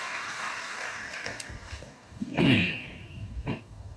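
Audience clapping dying away over the first couple of seconds, then a brief louder sound a little past halfway.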